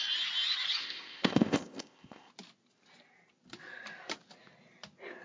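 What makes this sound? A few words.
air conditioner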